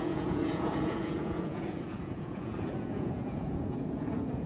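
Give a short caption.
Jet roar from a formation of aerobatic jets flying past.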